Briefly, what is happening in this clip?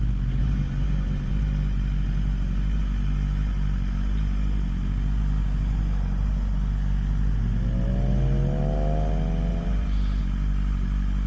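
BMW S1000RR's inline-four engine running at a steady cruise.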